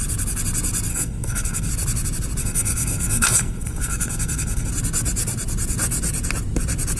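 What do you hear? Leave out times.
Green coloured pencil scratching steadily across paper in quick back-and-forth shading strokes, colouring in grass. A few sharp ticks break in.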